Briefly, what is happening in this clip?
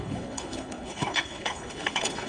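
Glass food containers clinking against each other as they are handled: about half a dozen sharp chinks at irregular intervals.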